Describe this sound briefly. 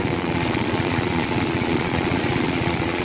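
Large HDF band sawmill running as its blade saws lengthwise through a big log, a steady machine noise that stays unchanged throughout.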